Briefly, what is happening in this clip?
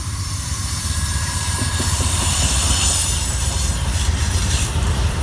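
Amtrak California Zephyr passenger train approaching and passing close by.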